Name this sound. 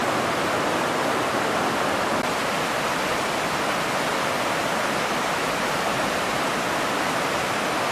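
river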